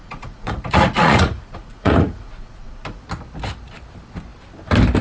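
Hand-tool handling on kayak outfitting hardware: scattered clicks, knocks and rubbing as needle-nose pliers hold a spinning thigh-brace bolt on a plastic kayak. There is one sharp click about one and a half seconds in.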